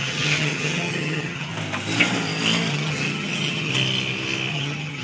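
Diesel locomotive engine of an approaching train, a steady low drone that rises briefly in pitch about half a second in, then settles.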